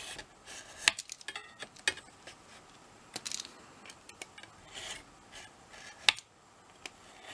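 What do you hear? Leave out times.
Craft knife cutting black card along a steel ruler: repeated short, scratchy strokes of the blade drawn through the card, with many sharp clicks and taps in between.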